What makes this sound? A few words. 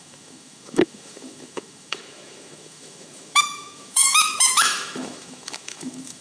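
squeaky toy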